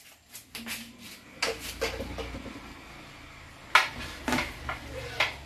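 Kitchenware knocking and clinking as the blender jar and cake pan are handled. About five separate knocks, the loudest about three and a half seconds in, over a low steady hum.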